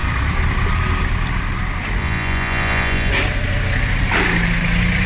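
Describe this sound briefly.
Doosan forklift's engine running steadily while it carries a loaded pallet and lifts it.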